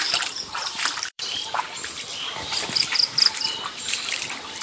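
Shallow floodwater lapping and trickling, with small irregular splashes. A quick run of short high chirps comes about three seconds in.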